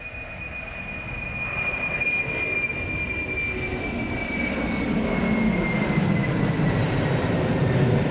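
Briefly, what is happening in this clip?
Four-engined Boeing 747 jet climbing out at take-off power and passing low overhead.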